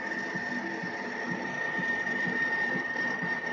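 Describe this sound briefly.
Metal lathe running and cutting.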